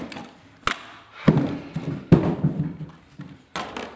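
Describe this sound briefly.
Objects being handled on an office desk: irregular thunks, knocks and rustles.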